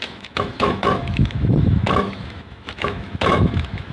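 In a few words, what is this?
cutting board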